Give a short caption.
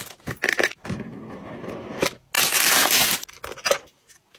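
Packing tape and cardboard being torn and pulled as a shipping box is opened, with rustling and crinkling of packaging and a few sharp clicks as the product box is handled.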